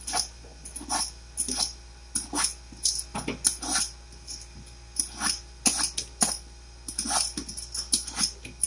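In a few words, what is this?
vegetable peeler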